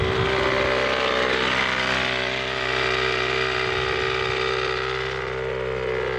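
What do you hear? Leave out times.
Backpack motorized crop sprayer's small engine running steadily, with the hiss of the spray mist.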